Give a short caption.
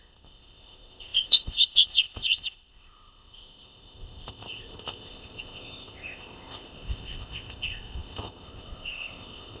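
A caged golden-billed saltator (picahueso) singing.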